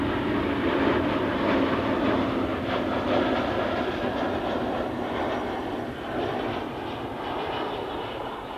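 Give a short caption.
Jet engines of an Airbus A321-212 (CFM56-5B turbofans) coming in to land: a steady jet rumble with a low hum.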